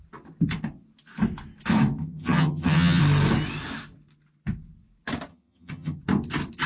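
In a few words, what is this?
drill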